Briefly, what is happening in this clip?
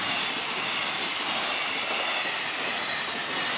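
Electric container freight trains passing at speed close by, their wagons rattling and clattering over the rail joints.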